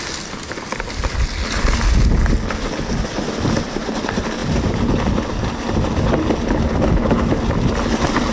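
Mountain bike riding fast down a dry dirt trail covered in fallen leaves: tyres crunching over the leaves and the bike rattling, with heavy wind buffeting the microphone. It gets louder about one and a half seconds in.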